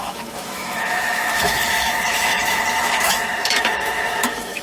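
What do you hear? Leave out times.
Kitchen tap water running into a metal pot at the sink, in two spells.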